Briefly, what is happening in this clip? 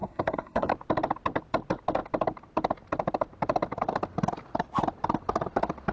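Carving chisel struck with a mallet, cutting into a wooden board: runs of quick, sharp taps with short pauses between them.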